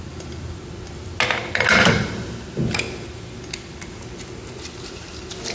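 A few small metallic clicks and taps, the two loudest close together about one and a half to two seconds in, as a cotter pin is pushed through the castle nut and spindle of a front wheel hub.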